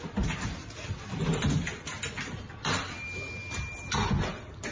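A dog pawing at a kitchen sink and counter: scattered light knocks and clatter, with sharp clacks about three and four seconds in.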